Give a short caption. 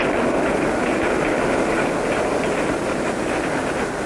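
New York City subway train passing, its wheels clacking over the rail joints.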